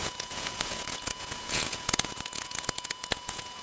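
Cloth rubbing polish over the wood-finish case of a cassette deck: a soft scuffing wipe with many small clicks. It is heaviest a little before two seconds in, over a faint steady tone.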